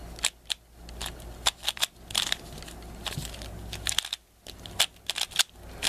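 Quick, irregular plastic clicking and clacking of a Cubicle Premium Valk 3 3x3 speedcube as its layers are turned by hand during a solve, with a brief pause about four seconds in. The cube is new, not yet broken in, and thickly lubed.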